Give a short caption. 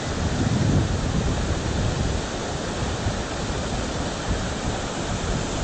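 Steady rush of river water tumbling over a low weir.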